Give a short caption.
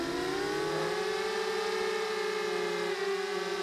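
Y6 mini hexacopter's six motors and propellers whirring in flight.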